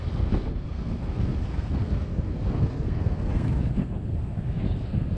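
Wind buffeting a GoPro's microphone while riding a bicycle, a steady low rumble that rises and falls unevenly.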